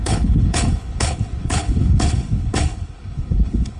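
Hammer striking a bent wire handle laid on a wooden stump, six sharp blows about half a second apart, then stopping: the wire bend is being hammered down flat.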